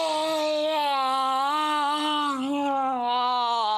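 A boy letting out one long, held yell of stress and frustration, the pitch steady then sagging slightly before it cuts off.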